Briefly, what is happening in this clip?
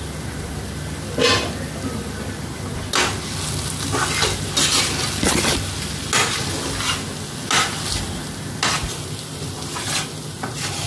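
A spoon stirring and scraping thick egg-roast masala in a pan on a low flame.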